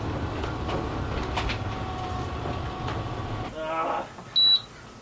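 Travel-trailer slide-out motor running slowly while the wall switch is held, a steady low drone that stops a little before four seconds in; the slowness is put down to weak house batteries. A short high beep sounds near the end.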